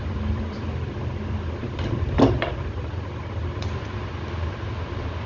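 A steady low hum of background noise, with a few light clicks and one sharper knock about two and a half seconds in from hand work with wires and tools on an electrical control panel.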